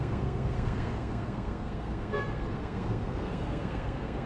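Steady traffic noise with a short horn-like toot about two and a half seconds in.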